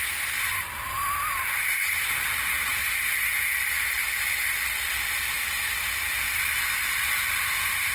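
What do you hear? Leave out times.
Wind rushing over the camera microphone during parachute canopy flight, swelling and easing in gusts, with a few faint short whistling glides.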